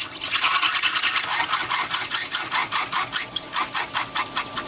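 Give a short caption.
Mini lathe running at about 300 rpm while a tailstock twist drill cuts into a spinning brass door knob, boring the hole out to tapping size for a quarter-inch BSP thread.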